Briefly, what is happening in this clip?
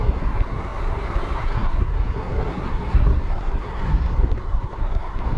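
Train running along the line, heard from an open coach window: a steady rumble of wheels on rail, with wind buffeting the microphone.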